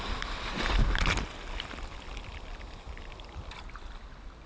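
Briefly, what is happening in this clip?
Seawater rushing and splashing close against a camera on a surfboard.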